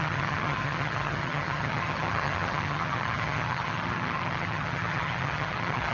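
Steady background ambience: a constant low mechanical hum under a thin, unbroken high-pitched whine.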